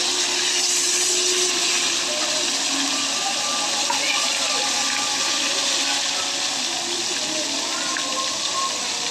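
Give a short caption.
Koi fish (climbing perch) frying in hot oil in an iron wok: a steady sizzle, with a few light clicks of the metal spatula as the fish are turned over.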